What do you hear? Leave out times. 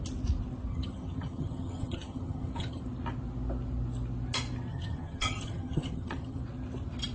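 Mukbang eating sounds: scattered small clicks and squishes of food being chewed and handled by hand.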